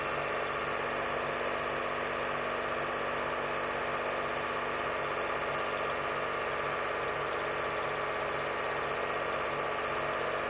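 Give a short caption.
8mm cine projector running steadily: an even mechanical hum made of several fixed tones, over a fast regular rhythm from the film-advance mechanism.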